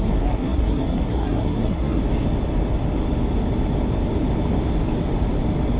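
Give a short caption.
Steady cabin noise inside an Airbus A321-211 airliner on approach to land: a loud, even rumble of airflow and engine drone, with a few faint steady tones.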